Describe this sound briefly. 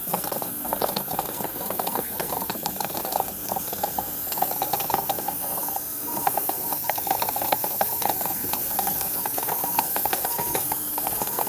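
Airbrush hissing steadily with compressed air while the CNC machine's stepper motors whir and tick, including the stepper that drives the airbrush needle back and forth with constant direction changes to meter the paint.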